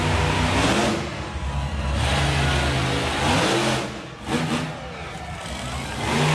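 Monster truck engine revving hard again and again, its pitch climbing and falling with each burst of throttle.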